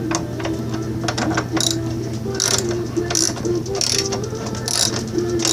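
Ratchet wrench clicking in repeated strokes as a hex socket works the front axle of a Honda CTX700, lighter ticks at first, then a burst of clicks about every three-quarters of a second from about two seconds in.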